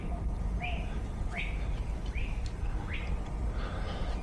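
A bird calling over and over, short sharp chirps at an even pace of a little over one a second, over a faint low background rumble.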